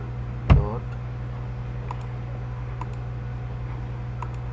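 Three faint computer mouse clicks over a steady low electrical hum, with one short, loud voice-like noise, such as a cough or grunt, about three-quarters of a second in.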